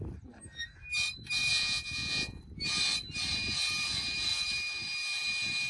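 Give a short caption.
Flagpole pulley squealing as its halyard is hauled to lower the flag: a high, steady squeal in several pulls.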